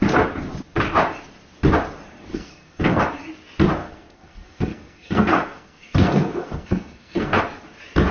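Repeated hollow thumps of feet and body landing and bouncing on an inflatable air track tumbling mat, about two a second and uneven in spacing.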